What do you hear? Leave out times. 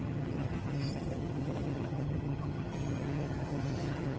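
Freight locomotive's multi-chime air horn sounding long blasts for a grade crossing.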